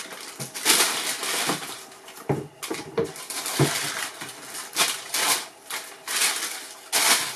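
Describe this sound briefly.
Tissue paper rustling and crinkling while sneakers are unwrapped and lifted out of a cardboard shoebox, with handling noise from the box and several short soft thumps as the shoes and box are set down on a wooden table.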